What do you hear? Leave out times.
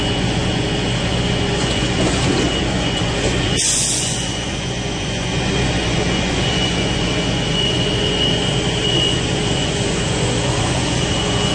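Log truck's diesel engine running steadily to drive its hydraulic knuckle-boom log loader as the grapple lifts and sets down logs.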